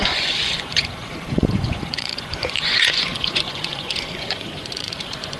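Spinning reel being wound and handled right against the microphone: scattered clicks and knocks, a short hiss near the start, and one sharp knock about two and a half seconds in.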